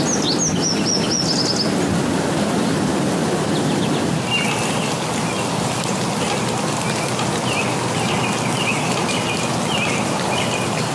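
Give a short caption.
Outdoor ambience: small birds chirping over a steady hiss.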